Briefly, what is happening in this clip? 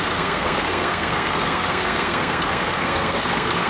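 Heavy rain falling steadily on a waterlogged road, an even, unbroken hiss.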